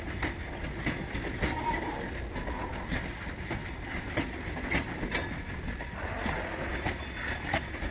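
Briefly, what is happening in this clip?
Freight train of hopper wagons rolling past close by, a steady low rumble with the wheels clicking over the rail joints.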